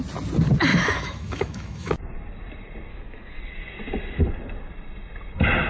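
Floor bicycle pump being worked to pressurize a half-emptied Mountain Dew bottle rocket, with a hiss of air in the first couple of seconds. About five and a half seconds in, the bottle blasts off its launcher with a sudden loud rush of spraying soda and air.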